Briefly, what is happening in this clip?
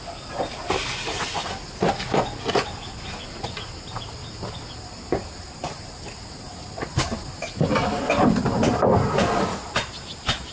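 A steady, high-pitched insect chorus of crickets.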